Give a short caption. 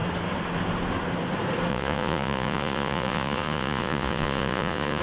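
Kubota DC-105X rice combine harvester's diesel engine and machinery running steadily at work.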